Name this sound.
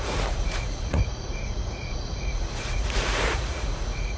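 cricket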